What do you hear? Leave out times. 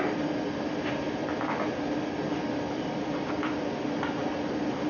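Scattered small clicks and taps of a small screwdriver tightening the screws of plastic tubing clips on a turbidimeter's mounting bracket.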